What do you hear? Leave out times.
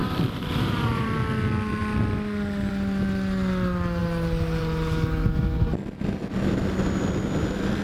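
Turbocharged Yamaha four-cylinder snowmobile engine driving the propeller of a Highlander STOL plane, running hard with its note falling in pitch several times.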